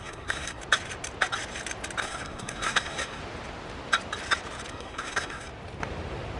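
Roasted coffee beans clicking and rattling against a stainless steel bowl and each other as they are scooped into a cloth sock, with a metal spoon scraping the bowl. Irregular sharp clicks, a few a second, thinning out near the end.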